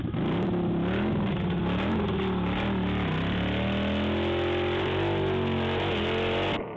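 Motorcycle engine revving hard for a burnout, held at high revs with its pitch wavering up and down. It cuts off suddenly near the end.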